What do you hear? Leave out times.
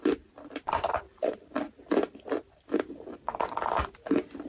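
Close-miked crunching and chewing of a lump of white chalk being bitten: dense runs of sharp, crackling crunches, with several louder bites standing out.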